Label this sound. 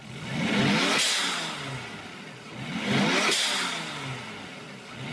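blow-off valve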